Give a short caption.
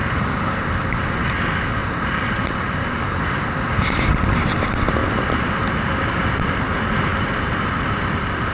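Motorcycle riding over a rough dirt track with the bike-mounted camera: steady engine and wind noise, broken by knocks and rattles from bumps.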